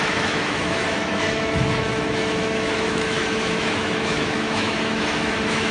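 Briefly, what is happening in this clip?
200-ton horizontal waste-paper baler and its feed conveyor running.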